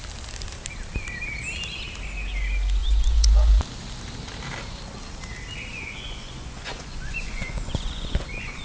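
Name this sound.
birds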